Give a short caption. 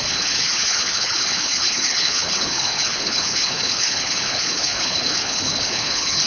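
Steady rushing water noise without pitch, holding at an even level throughout.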